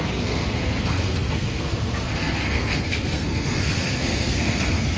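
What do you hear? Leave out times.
Freight train of ethanol tank cars rolling steadily past: a continuous low rumble of steel wheels on rail, with clickety-clack as the wheels cross the rail joints.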